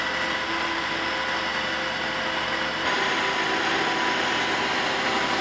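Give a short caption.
Utility bucket truck's engine running steadily to power the hydraulic boom as it lowers a pole-top transformer.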